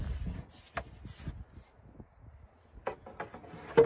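A loose plywood drawer lid being lifted off a van's pull-out drawer and set aside: a few wooden knocks and scrapes, with a sharp knock at the very end.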